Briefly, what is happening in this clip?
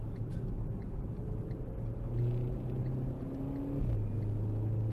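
Renault Clio RS 1.6-litre turbo four-cylinder heard from inside the cabin at racing pace, its engine note climbing in pitch under acceleration and dropping back at gear changes and braking, over steady road and tyre rumble.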